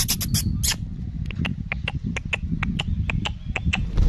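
Rapid run of short, high squeaking clicks, about five a second, with a few sharper clicks in the first second: a falconer's mouth-squeak call luring a young hobby falcon to the meat on his fist.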